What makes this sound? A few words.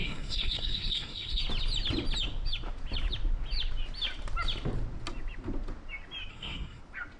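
turkey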